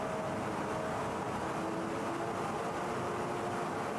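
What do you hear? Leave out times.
New Holland farm tractor's diesel engine running at raised RPM, held steady. The engine is revved for the tester's alternator-output check.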